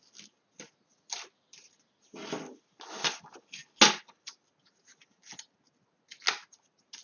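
Paper and card rustling as craft materials and a plastic paper trimmer are handled on a cutting mat, with a sharp knock about three and a half seconds in and a lighter one near the end.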